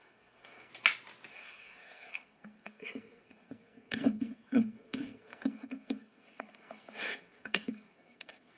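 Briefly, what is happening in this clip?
Hands and the phone rummaging in a hermit crab tank's sand and coconut-fibre substrate while its depth is measured.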